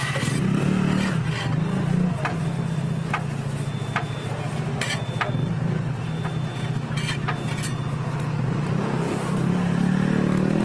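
A motor vehicle engine running close by: a steady low hum that swells near the end, with scattered light clicks over it.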